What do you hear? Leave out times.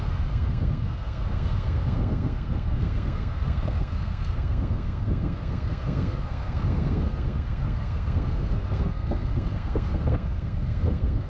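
Ruston-Bucyrus 22RB dragline's diesel engine idling steadily.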